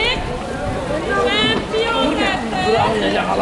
Favoriten, Wien, Österreich - farmers market
pitchman on the farmers market, vienna, 10th district - recorded with a zoom Q3